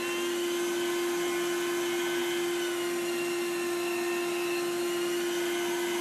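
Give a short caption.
Rotary carpet-cleaning extractor running as it is worked over carpet: a steady machine whine and hum with the suction of its vacuum hose, some higher tones wavering slowly in pitch.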